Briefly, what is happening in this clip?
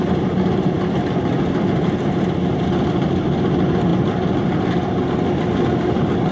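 Kubota DC105X combine harvester running steadily as it cuts through standing rice: a constant diesel engine drone that keeps an even pace and level throughout.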